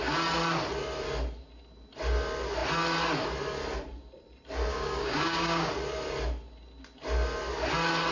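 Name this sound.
robot arm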